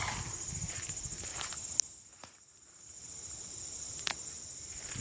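Sandhill cranes giving short rolling calls, one at the start and another near the end, over footsteps on a dirt track. A steady high insect drone runs underneath.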